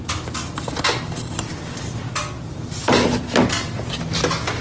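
Light plastic clicks and handling knocks from hands working around a car's engine bay and its oil filler cap, with two sharper clacks a little past halfway, over a faint low hum.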